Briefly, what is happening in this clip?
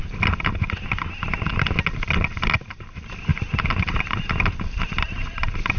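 Revvi 16 Plus electric kids' balance bike riding over bumpy grass: a continuous jolting rumble and rattle, with wind buffeting the microphone.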